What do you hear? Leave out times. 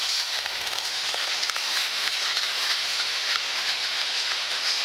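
Ice skate blades scraping across the ice as skaters push off and glide: a steady hiss with many fine scratchy strokes.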